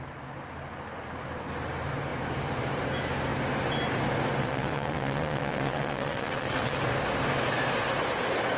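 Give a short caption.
An MBTA commuter train passes at speed behind an F40PH diesel locomotive.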